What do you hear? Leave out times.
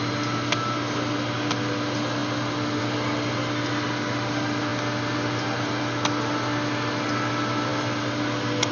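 Vacuum cleaner running steadily: a constant low motor hum with an airy hiss of suction, heard close to the nozzle.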